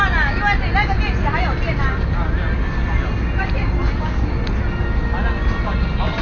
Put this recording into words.
The crowd, Riverside Park Plaza, Start fishing noise, Binaural recordings, Sony PCM D50 + Soundman OKM II